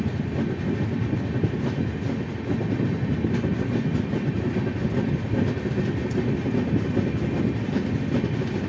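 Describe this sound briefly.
Passenger express train running on the track.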